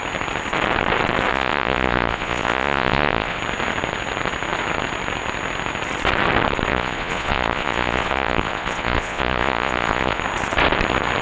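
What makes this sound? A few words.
radio static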